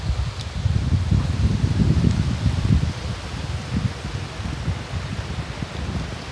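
Wind buffeting a phone's microphone: an uneven, gusty low rumble over a steady hiss.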